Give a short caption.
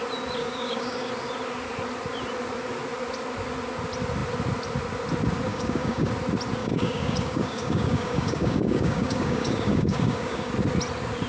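Honeybee swarm buzzing: a steady hum of many wings.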